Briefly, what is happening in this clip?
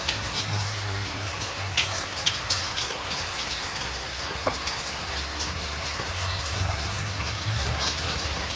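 Steady rain falling on wet paving, with many separate drops ticking against surfaces, over a low rumble.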